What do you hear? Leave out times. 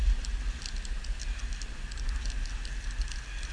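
Dog sled running over packed snow behind a team of sled dogs: a steady low rumble from the runners and the ride shaking the mounted camera, with light scattered ticks and patter from the dogs' paws and the harness.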